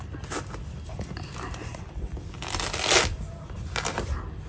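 Hands tearing and picking at the thick, spongy white pith of a half-peeled pomelo, making soft scratchy tearing noises with a few small clicks. A louder rip comes about three seconds in.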